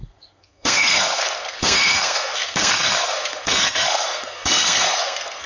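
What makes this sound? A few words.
pistol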